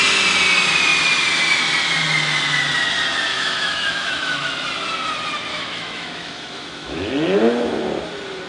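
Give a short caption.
Audi B9 RS5's twin-turbo V6 through the AWE Touring Edition exhaust with factory catalysts, winding down on a chassis dyno after a pull. A high whine falls slowly in pitch as the sound fades.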